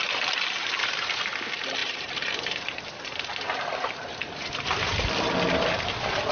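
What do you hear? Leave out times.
Water from a hose spraying and splashing onto an elephant's hide: a steady hiss of spray with splashing and dripping.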